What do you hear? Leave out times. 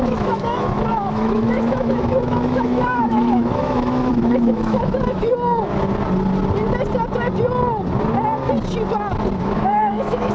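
Peugeot 106 N2 rally car's four-cylinder engine heard from inside the cabin, held at high revs at full throttle, with the revs dropping and climbing again several times for gear changes and braking into corners.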